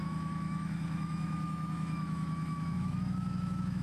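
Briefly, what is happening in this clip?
Off-road 4x4 pickup's engine running steadily under load while an electric winch whines, the whine slowly wavering in pitch as the truck is pulled up a muddy bank.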